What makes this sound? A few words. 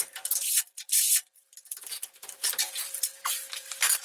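hand tools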